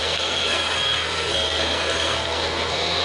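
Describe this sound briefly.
Table saw running with a steady high whine while a crosscut sled carries reclaimed cedar fence pickets through the blade, crosscutting them into slats.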